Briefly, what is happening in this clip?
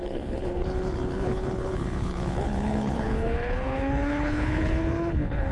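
Kawasaki Z800's inline-four engine under way: running steadily.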